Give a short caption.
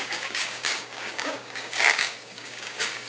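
Latex modelling balloons rubbing under the hands as they are twisted and shaped, a run of irregular short rubbing strokes.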